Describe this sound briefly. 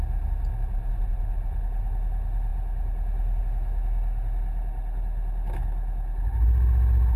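2013 Honda CBR500R's parallel-twin engine running through a Two Brothers aftermarket exhaust, heard from the bike itself. It rises and falls with the throttle while slowing in traffic.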